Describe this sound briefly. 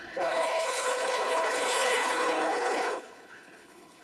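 Norfolk Southern freight train's lead locomotive, an EMD SD70ACe, sounding its horn for a grade crossing.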